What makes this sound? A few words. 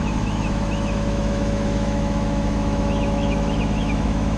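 bucket truck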